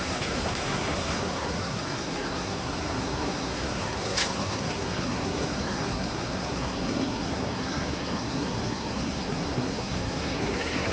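Steady outdoor background hiss with no clear source, and one sharp click about four and a half seconds in.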